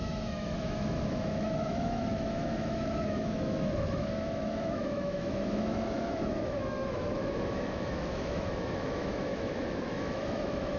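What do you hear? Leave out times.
FPV drone's motors and propellers whining in flight, the pitch wavering up and down as the throttle changes, over a steady rush of prop wash and wind, heard up close from the camera mounted on the drone.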